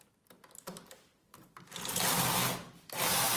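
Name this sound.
knitting machine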